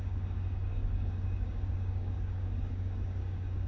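Steady low hum and rumble of running machinery, with no separate knocks or clicks.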